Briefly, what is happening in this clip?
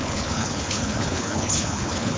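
Steady outdoor background hiss like wind.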